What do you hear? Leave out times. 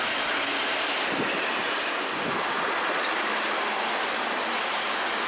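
SBB electric freight train approaching and passing close by.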